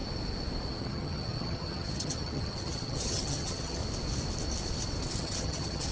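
Crickets trilling steadily at a high pitch over a constant hiss. Scattered dry crackling rustles join in from about two seconds in and grow busier toward the end.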